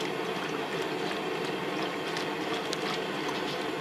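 Steady bubbling of a hot dye bath under a low, even hum, with scattered small clicks.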